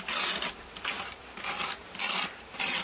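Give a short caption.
Cleaver blade scraping the singed, blackened skin off a pig's foot.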